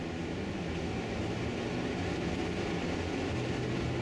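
Steady rushing background noise with a faint low hum, slowly getting a little louder; no distinct pen strokes stand out.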